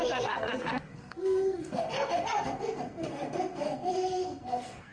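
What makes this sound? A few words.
child laughter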